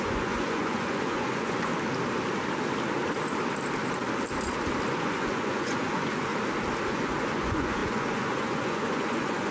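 Shallow creek water running over rocks, a steady rushing.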